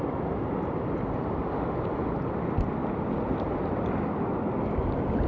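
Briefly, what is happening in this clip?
Steady wash of wind and small waves on shallow sea water, with wind rumbling on the microphone.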